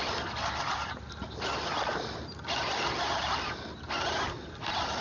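Baitcasting reel being cranked under load in spurts of about a second each, its gears whirring faintly, as a hooked bass is reeled in.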